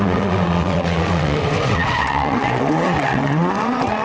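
Rally car engine at high revs, its pitch stepping down over the first two seconds as it brakes and shifts down for a bend. Then it swings up and down in quick surges as the car slides through the corner under power.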